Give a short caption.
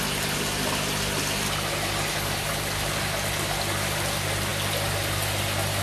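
Fish-tank aeration and filtration: air bubbling and water trickling over a steady low pump hum.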